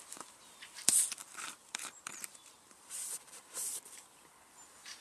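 Plastic bottle handled close to the microphone: scattered clicks, crackles and short rustles.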